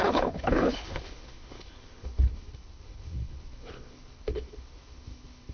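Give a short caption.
Hands working the plastic dome-light housing back into its place in the car's headliner.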